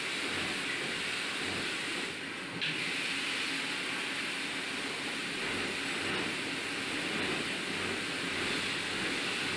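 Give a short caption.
A CNC machining centre running with flood coolant: a steady hiss of coolant spraying over the workpiece, with a faint hum from the machine beneath.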